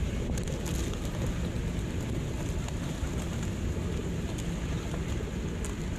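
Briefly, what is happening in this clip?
A dense flock of feral rock pigeons feeding close to the microphone: wings fluttering and rustling and beaks pecking at the pavement, with a few sharp clicks over a steady low rumble.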